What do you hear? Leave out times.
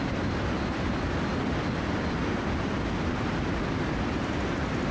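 River water rushing over rocks in a shallow, rocky crossing.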